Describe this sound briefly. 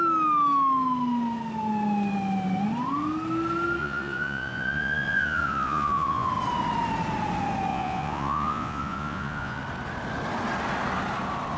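Wail siren of a Scania fire and rescue aerial pumper truck responding.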